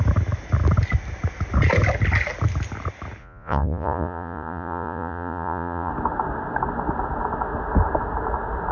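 Water splashing as a small die-cast toy car is dropped into a swimming pool. About four seconds in, the sound turns muffled and steady as the microphone goes under the surface, leaving a dull underwater wash.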